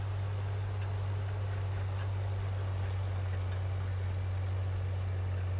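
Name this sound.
machine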